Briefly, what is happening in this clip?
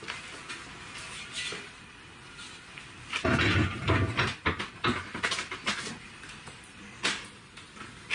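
Steel clattering and knocking as square steel tubing is handled and set into the jaws of a homemade bench vise.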